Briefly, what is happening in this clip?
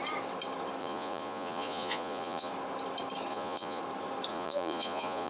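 Battered cubes of steamed potato-and-flour roll deep-frying in hot oil in a kadai.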